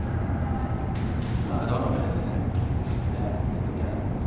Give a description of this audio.
sound of the bridge on the +15 walkway Calgary